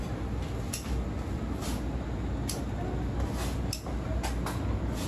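Kitchen scissors snipping through the shell of cooked Alaskan king crab legs: sharp clicks and cracks roughly once a second, over a steady low background hum.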